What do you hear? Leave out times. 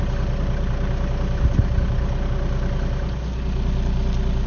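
Vehicle engine idling steadily.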